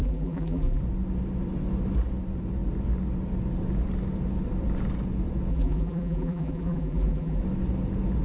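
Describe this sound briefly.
Cabin noise inside an Airbus A220 taxiing, its Pratt & Whitney PW1500G geared turbofans at idle: a steady drone with a strong low hum and a fainter higher tone, plus a few faint rattles.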